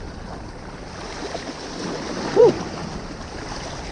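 Steady rush of wind and sea waves at the water's edge. One short vocal exclamation rises and falls about two and a half seconds in.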